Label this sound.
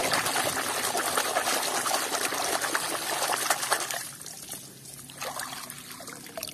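water splashing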